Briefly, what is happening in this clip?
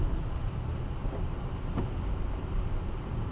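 Car driving on a wet road, heard from inside the cabin: a steady low rumble of engine and tyres, broken by a few thumps from bumps in the road.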